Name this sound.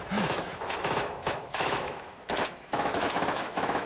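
gunfire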